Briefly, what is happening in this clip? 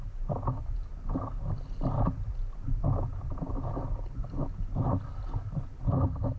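Wind buffeting the microphone in rapid, irregular gusts over a steady low rumble, with water lapping and splashing against a stand-up paddleboard on slightly choppy water.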